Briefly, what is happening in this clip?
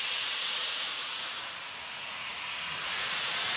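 Southern Pacific GS-4 4-8-4 steam locomotive No. 4449 blowing steam from its open cylinder cocks: a loud, steady hiss that swells and eases.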